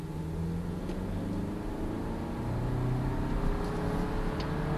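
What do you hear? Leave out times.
VW Golf Mk8.5 1.5 eTSI four-cylinder turbo petrol car accelerating.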